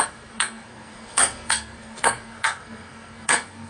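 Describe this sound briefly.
Ping-pong rally: the ball clicks sharply off the paddles and the wooden table top in quick back-and-forth.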